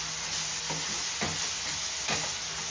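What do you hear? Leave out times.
Diced carrots, ground meat and hot dog sizzling in a frying pan as they are stirred with a wooden spatula.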